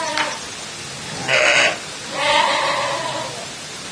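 Sheep bleating three times: a call tailing off at the very start, a short harsh bleat about one and a half seconds in, which is the loudest, and a longer wavering bleat just after two seconds.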